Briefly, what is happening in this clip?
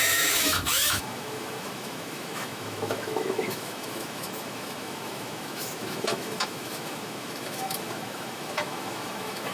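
Electric drill running under load in two spells.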